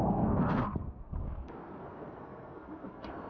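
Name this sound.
microphone handling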